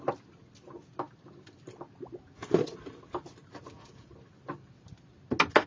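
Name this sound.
fishing line handling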